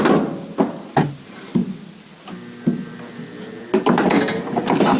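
Scattered clicks and knocks of a power cord and its plug being handled and pushed into a wall socket, with a cluster of sharper knocks near the end.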